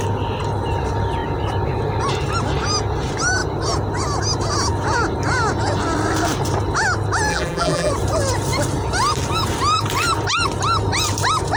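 Young puppies squeaking and whimpering in many short, high, rising-and-falling cries while they nurse. The cries come thickest and loudest about three-quarters of the way through.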